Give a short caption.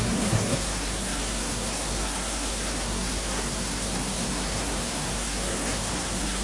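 Loud, steady hiss of recording noise at every pitch, with a low hum underneath.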